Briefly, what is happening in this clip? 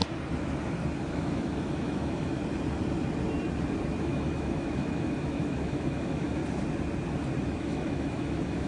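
Steady running noise inside a moving vehicle, a low rumble with a faint high steady whine.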